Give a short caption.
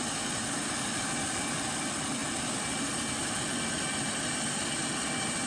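Jet engines of a Batik Air A320-family airliner running steadily at low power as it rolls along the ground.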